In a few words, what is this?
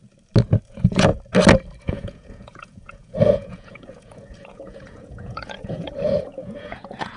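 water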